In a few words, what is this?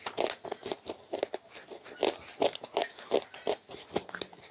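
chewing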